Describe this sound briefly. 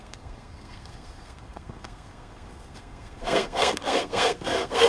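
Wooden-framed bow saw cutting through a log.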